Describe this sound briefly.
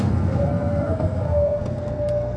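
Detroit Diesel Series 60 diesel engine of an MCI D4500 coach running under power.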